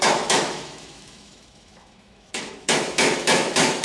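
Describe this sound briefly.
A hammer tapping a small steel tab over onto a 1932 Ford chassis frame rail.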